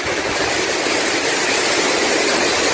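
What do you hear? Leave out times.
Ocean surf breaking and washing over a rocky shore: a steady rush of waves and foam.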